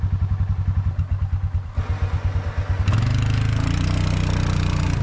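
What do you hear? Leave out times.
Quad bike engine running steadily under way.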